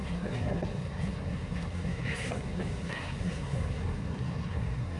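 Restaurant room noise: a steady low hum with a few light clicks of chopsticks and dishes at the table about half a second to a second in.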